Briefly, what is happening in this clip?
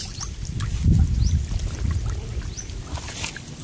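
Many fish thrashing and flopping in shallow muddy water, making a scatter of small splashes and slaps.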